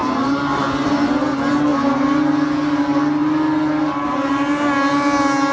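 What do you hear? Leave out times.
Several racing snowmobiles' two-stroke engines running at high, steady revs as the sleds skim across open water, one held engine note under others that rise and fall in pitch as sleds pass.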